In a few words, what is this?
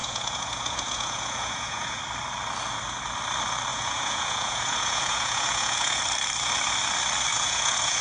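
go-kart engine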